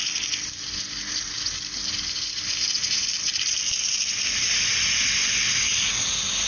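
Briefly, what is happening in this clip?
Submerged arc welding on steel plate.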